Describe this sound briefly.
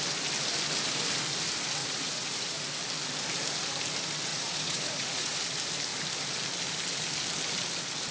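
Heavy rain pouring steadily onto puddled, waterlogged paving, a continuous even hiss.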